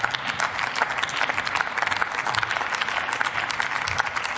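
Members of parliament applauding: many hands clapping in a steady, dense patter.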